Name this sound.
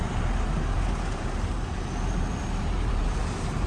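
heavy machinery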